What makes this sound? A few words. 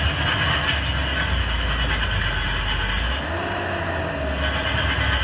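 skid steer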